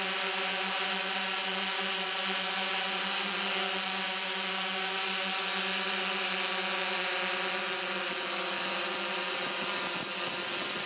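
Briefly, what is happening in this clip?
DJI S1000 octocopter's motors and propellers in flight, heard through the camera slung beneath it.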